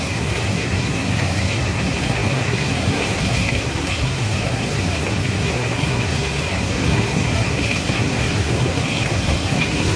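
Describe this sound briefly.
Oil sizzling and crackling steadily around a whole masala-coated fish shallow-frying on a cast-iron dosa tawa.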